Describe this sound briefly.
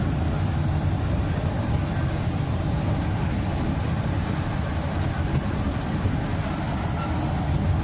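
Small amusement-park ride train running along its track: a steady low rumble of its drive and wheels.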